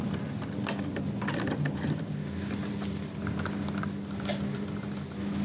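Scattered small clicks and taps of a precision screwdriver and small metal and plastic parts being worked on a laptop's display assembly, over a faint steady low hum.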